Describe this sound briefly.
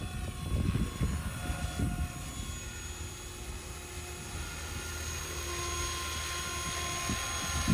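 Radio-controlled model helicopter, an old Super Voyager E wearing an AS350 Écureuil scale body, flying: a whine from its rotor and drive whose pitch shifts as it manoeuvres.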